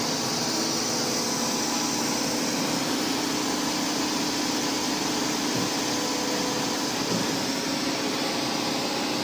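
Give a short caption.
Automatic double-head, double-stage blow moulding machine running: a steady mechanical hum and hiss, with a few short knocks scattered through.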